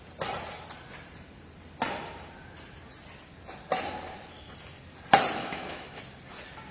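Badminton rackets striking a shuttlecock back and forth in a rally: five sharp hits one to two seconds apart, each with a short echo. The hit about five seconds in is the loudest.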